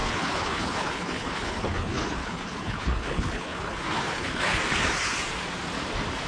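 Wind buffeting the microphone over sea surf washing against rocks, with a louder rush of water about four seconds in.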